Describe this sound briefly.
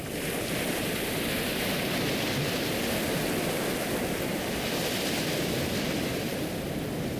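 Ocean waves breaking and washing in.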